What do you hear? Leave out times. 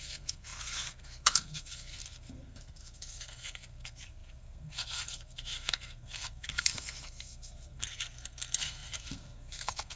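Folded paper units of a 3D origami model rustling and scraping as they are pressed and slid into one another by hand.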